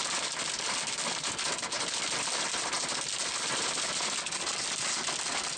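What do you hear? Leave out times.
Hail drumming on a vehicle's roof, hood and windshield, heard from inside the cab as a loud, dense rattle of countless small impacts.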